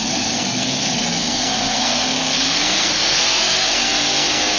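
Modified pulling tractor's multiple open-stacked racing engines running hard under load as it drags the weight-transfer sled. Their pitch climbs about halfway through, then holds high.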